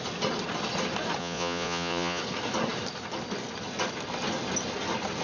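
Whirly lollipop-making machine running: a steady mechanical clatter with many small irregular clicks.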